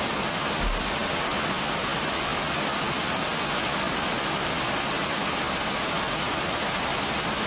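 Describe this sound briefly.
Heavy rain falling steadily, an even unbroken hiss.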